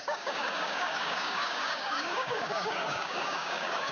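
Studio audience laughing loudly, many people at once, breaking out suddenly right after a punchline and holding steady, mixed with the panellists' own laughter.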